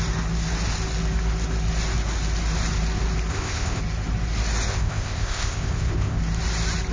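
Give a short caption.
Wind buffeting the microphone over water rushing and splashing around a boat under way.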